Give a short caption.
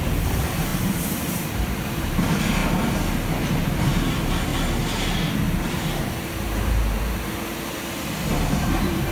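Loud film soundtrack playing in a 4DX cinema: a continuous deep rumble, like vehicles or engines.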